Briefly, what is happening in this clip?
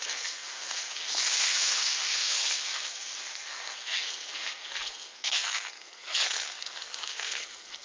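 Leaves of field plants rustling and brushing close against the microphone as the camera is pushed through them: an uneven scraping hiss with sharper swishes now and then.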